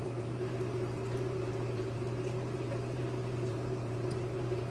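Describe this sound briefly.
A steady low hum, with a few faint light clicks of plastic servo connectors and small parts being handled.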